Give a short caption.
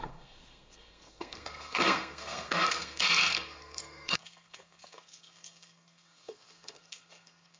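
Irregular scraping and rubbing strokes of hand work on wood.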